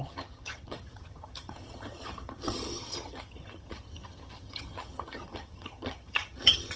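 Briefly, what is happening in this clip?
A person chewing and eating beef bulalo and bone marrow, with scattered sharp clinks of cutlery against a bowl or plate, one ringing out briefly.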